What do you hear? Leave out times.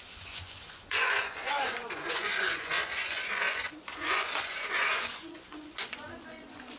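A utensil stirring and scraping in a metal wok of sweet and sour sauce.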